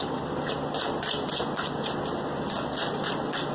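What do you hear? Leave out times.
A tarot deck being shuffled by hand.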